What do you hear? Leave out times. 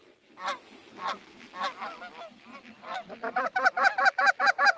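Goose honking and clucking.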